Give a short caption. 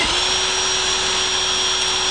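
Cordless drill spinning an axial flux alternator rotor built from wet-saw blades carrying neodymium magnets.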